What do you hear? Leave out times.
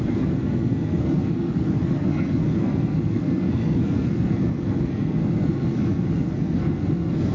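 Steady low cabin roar inside a Boeing 767-322ER airliner in flight, engine and airflow noise heard from a window seat.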